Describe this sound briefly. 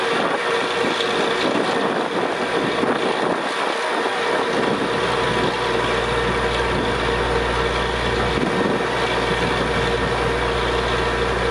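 Borewell drilling rig running loud and steady with a constant mechanical drone.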